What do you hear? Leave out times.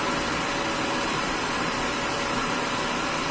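Steady background hiss with a constant low hum, the sound of a motor or fan running. Two faint light ticks come from the cardboard webcam box as it is pried open.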